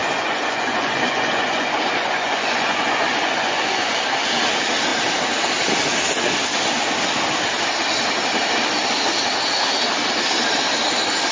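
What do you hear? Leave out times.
Passenger train coaches rolling past on the rails, a steady rush of wheel and rail noise with clickety-clack.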